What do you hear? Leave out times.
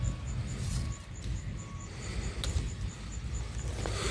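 Orchard ambience.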